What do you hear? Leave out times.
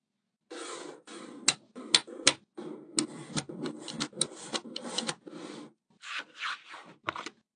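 Small neodymium magnetic balls clicking sharply as they snap together, over rubbing and scraping as strips and panels of the magnets are handled and slid on a hard surface. The clicks come in quick irregular runs, broken by several sudden short silences.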